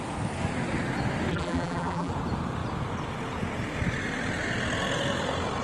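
A car driving along behind a bunch of racing cyclists, its engine and tyres giving a steady road noise over a low rumble.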